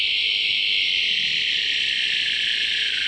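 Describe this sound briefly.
Pipe Horn 100 utility locator receiver sounding a loud buzzing tone through its speaker as it picks up a swept signal from a function generator on a wire loop.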